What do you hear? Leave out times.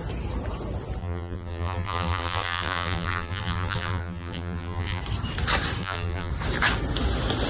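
Insects chirring steadily at a high pitch, with a few faint clicks from handling a phone charger and cable.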